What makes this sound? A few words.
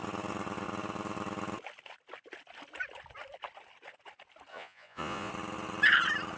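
motor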